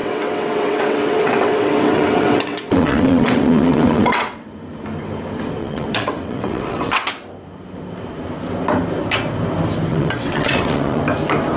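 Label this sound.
table saw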